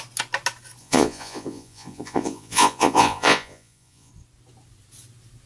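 Irregular clicks and knocks as a Radeon RX 5700 XT graphics card with its stock cooler is handled and turned over, stopping about three and a half seconds in.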